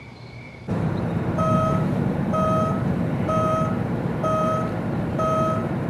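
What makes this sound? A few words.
seat belt chime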